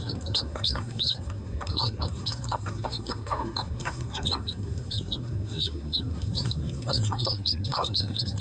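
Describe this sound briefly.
Newly hatched chicks peeping continuously in quick, high chirps, with a mother hen giving low clucks now and then.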